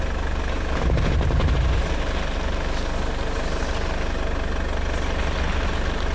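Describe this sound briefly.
SsangYong Musso pickup's 2.2-litre diesel running steadily in four-wheel-drive low range while the truck struggles for grip on an icy slope.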